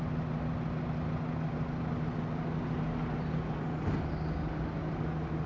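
Lamborghini Gallardo LP560-4's V10 idling steadily, with a brief click a little past three and a half seconds in.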